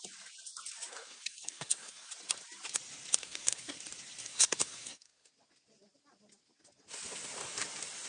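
Wood fire crackling and popping under a large wok of pork fat, in irregular sharp snaps. After a brief drop-out about five seconds in, there is a steadier hiss with small clicks as the pork pieces are stirred with a wooden paddle.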